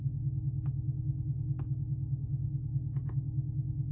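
A 6th-gen Camaro SS's straight-piped 6.2 L V8 idling steadily, with four sharp clicks of buttons being pressed while he hunts for the garage door opener button; the last two clicks come close together.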